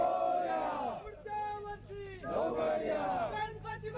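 A crowd of men shouting a chant together twice, with a single voice calling in between, in call and response.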